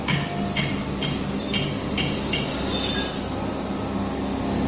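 Hammer blows on metal with a ringing clang, about two a second, stopping about two and a half seconds in, over a steady workshop hum.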